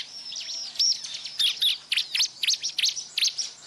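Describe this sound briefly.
Ciblek (bar-winged prinia) calling in a dense, unbroken stream of sharp high chirps.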